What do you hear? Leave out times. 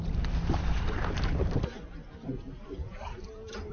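Wind and water noise on a kayak-mounted camera microphone, a steady rushing with a low hum, while a hooked trout is fought at the surface.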